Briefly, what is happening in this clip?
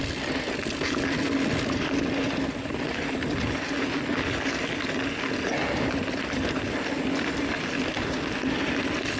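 Ibis Ripley mountain bike rolling along a dirt singletrack.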